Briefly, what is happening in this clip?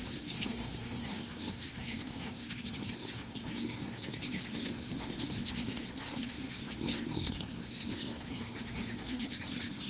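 A crowd of hummingbirds at feeders: a constant stream of high, rapid chips and twitters over the steady buzz of many hovering wings.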